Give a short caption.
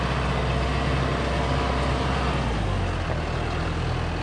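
John Deere 5085E tractor's four-cylinder diesel engine running as the tractor is driven, its note stepping up and down with engine speed several times.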